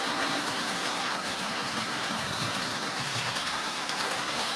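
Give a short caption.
Model railway trains running on the layout's track: a steady rolling rumble.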